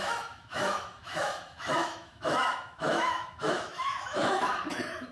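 A person forcefully huffing air out through the mouth in quick, short, even bursts, about two a second, as a yogic cleansing breath to expel air from the lungs.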